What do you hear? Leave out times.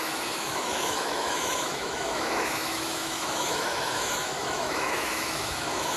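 Handheld hair dryer with a concentrator nozzle running continuously, a steady rush of air with a faint steady tone, as it blows hair wound on a round brush.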